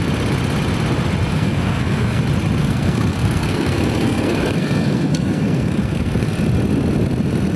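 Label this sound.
motorcycle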